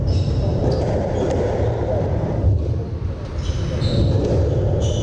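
Squash rally: players' court shoes squeaking on the wooden floor three times, with a few sharp smacks of the ball on racket and walls, over a steady low background rumble.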